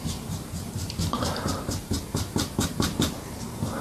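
Brush bristles scratching as thick white oil paint is worked onto canvas: a quick run of faint, short strokes.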